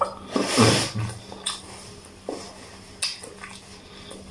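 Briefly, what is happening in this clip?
Close-up eating sounds: wet chewing and lip-smacking of rice and mutton curry eaten by hand, in irregular clicks and smacks with a few louder bursts. A faint steady hum runs underneath.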